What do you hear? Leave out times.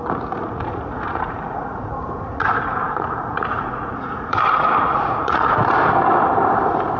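Ice hockey goalie's skate blades scraping and cutting into the ice in bursts during crease movement drills, mixed with sharp knocks of pads and stick against the ice.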